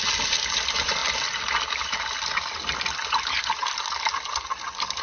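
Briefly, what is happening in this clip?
Pan sizzling on a portable gas stove: a steady, dense crackling hiss.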